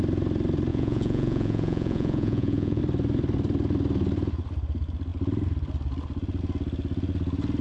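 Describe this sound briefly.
Small motorcycle engine running steadily under way at an even pitch.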